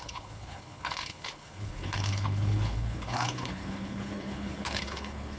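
Scattered metallic clicks and clinks of a ratchet and socket on a tapered plug of a ZF five-speed manual gearbox as the plug is snugged up, about seven in no steady rhythm. A low hum swells about one and a half seconds in and then settles into a steady drone.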